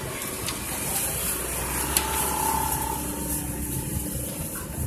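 A motor vehicle engine running steadily, dropping away shortly before the end, with one sharp click about two seconds in.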